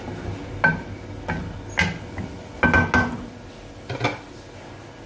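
Metal spatula clinking and scraping against an aluminium pan while stirring a wet curry: a handful of sharp clinks, some with a short metallic ring, the loudest cluster about two and a half seconds in.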